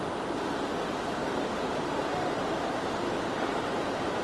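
Steady rushing outdoor background noise, even in level, with no distinct event.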